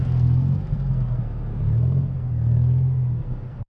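Cross-river ferry boat's engine running with a steady low rumble. The sound drops out for a moment near the end.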